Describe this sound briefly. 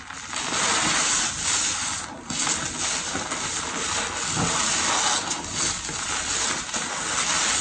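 Hands squeezing a soap-soaked sponge in a sink of thick suds.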